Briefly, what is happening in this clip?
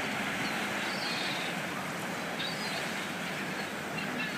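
Outdoor harbour ambience: a steady background noise with a low hum under it and a few faint, short bird calls.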